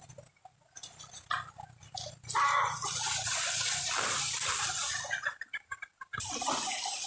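Dry ripe rice stalks rustling and crackling as they are gathered and cut by hand. The rustling is loudest from about two and a half to five and a half seconds in, with a short pitched call near its start.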